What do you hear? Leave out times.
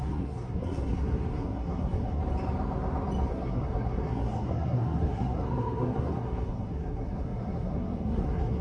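MAN Lion's City Hybrid bus under way, its MAN D2066 10.5-litre straight-six diesel and ZF Ecolife automatic gearbox running steadily with a steady whine over the engine note and light rattles.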